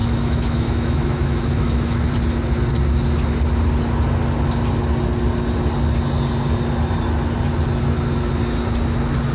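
Outdoor ambience of a steady high-pitched insect chorus over a low rumble and a steady low hum.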